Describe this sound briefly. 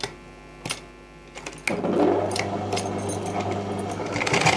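Domestic sewing machine: light clicks as the folded hem is set under the presser foot.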